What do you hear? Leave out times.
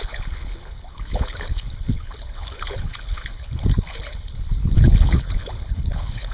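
Kayak paddle strokes: the blades dipping into the water and dripping in short irregular splashes.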